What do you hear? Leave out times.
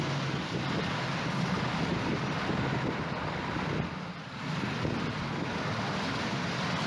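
A long freight train of lorries on low flat wagons (a rolling-highway train) running past, with loud steady wheel and wagon rumble.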